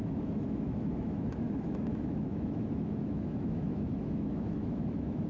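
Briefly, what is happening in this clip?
Cabin noise inside an Airbus A320 airliner on approach: a steady, even, low rumble of the engines and airflow that holds the same level throughout.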